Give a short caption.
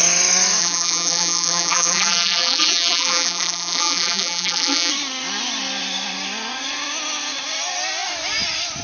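Petrol-engined remote-controlled cars racing, their small engines revving up and down.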